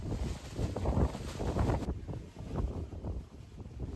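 Wind buffeting a phone's microphone in loud, gusty rumbles, heaviest in the first two seconds and then easing.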